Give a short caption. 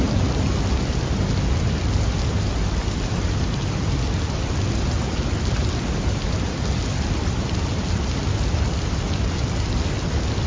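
Steady rain falling.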